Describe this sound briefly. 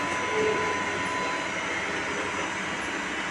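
Steady mechanical running noise of CNC machine-shop machinery.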